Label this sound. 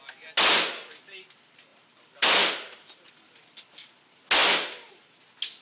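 pistol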